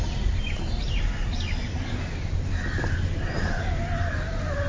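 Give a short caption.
Outdoor garden ambience.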